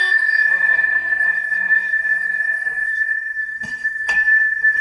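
Energy chime, a metal tone bar on a wooden resonator block, ringing after a single mallet strike: one clear high tone that slowly fades, its higher overtones dying away within the first few seconds. Two small clicks come about four seconds in.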